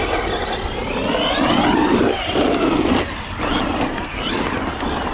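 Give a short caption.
Arrma Vorteks 4x4 223S BLX RC stadium truck's brushless electric motor whining, rising and falling in pitch as the throttle is worked.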